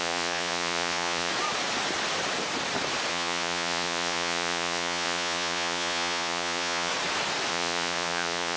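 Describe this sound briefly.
Large waterfall pouring over its lip right beside the microphone: a loud, steady rush of falling water with no breaks.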